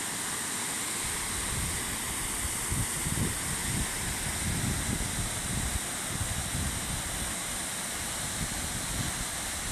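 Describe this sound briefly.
Steady rushing of a waterfall, about 30 metres high, pouring into its plunge pool.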